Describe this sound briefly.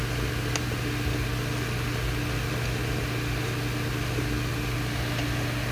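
A steady low machine hum, like a fan or appliance running.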